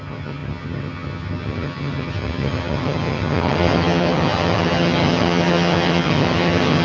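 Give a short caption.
KiwiRail freight train passing.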